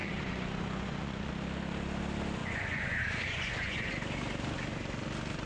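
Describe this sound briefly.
Racing kart engine heard from onboard while lapping a circuit under load.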